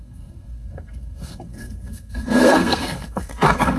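Tarot cards being gathered up and slid across a tabletop: a rasping rub about two and a half seconds in, then a single sharp knock, the loudest sound, as the gathered deck meets the table.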